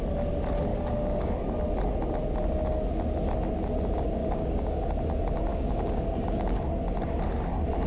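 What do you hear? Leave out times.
An 81-740/741 Rusich metro train running at speed through a tunnel, heard from inside the driver's cab as a loud, steady rumble.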